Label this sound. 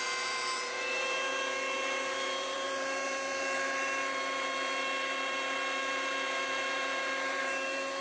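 electric planer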